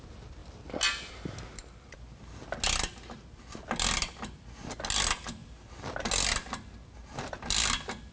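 Hand ratchet with a 15 mm socket tightening an exhaust band clamp: seven short bursts of pawl clicking, about one a second, as the handle is swung back and forth.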